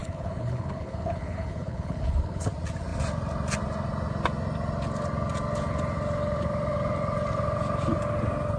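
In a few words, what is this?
engine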